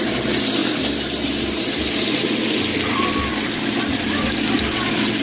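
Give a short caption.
Salmon fillets sizzling in hot oil in a cast-iron pan, the sizzle flaring up as fillets are laid in.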